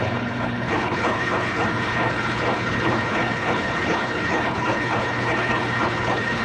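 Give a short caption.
Colchester 1400 engine lathe running under power, its gearing whirring with a fast, even clatter over a steady hum.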